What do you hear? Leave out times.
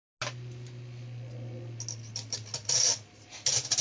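Small metal rifle parts clicking and clinking as they are handled and fitted together during a folding stock adapter installation, over a steady low hum.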